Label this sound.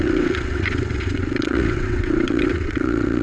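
ATV engine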